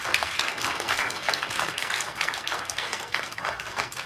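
A large audience, mostly children, applauding: many hands clapping together in a dense, steady patter.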